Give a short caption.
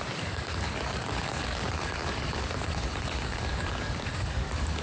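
Steady rain falling onto a flooded street and lawn: a dense, even patter of drops hitting standing water.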